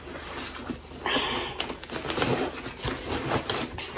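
Spiral-bound notebooks being pushed down into a packed fabric backpack: rustling and scraping of the covers against the bag, with a short sliding hiss about a second in and a few light knocks.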